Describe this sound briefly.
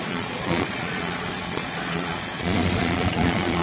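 Pegasus MX industrial overlock sewing machine running in bursts as a t-shirt side seam is sewn, a high hiss starting and stopping several times over a steady din of factory machinery.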